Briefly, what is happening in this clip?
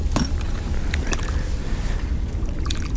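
Small clicks and wet squishing of a crappie being handled and unhooked by hand, scattered irregularly over a steady low rumble.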